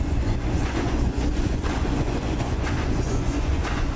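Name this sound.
freight train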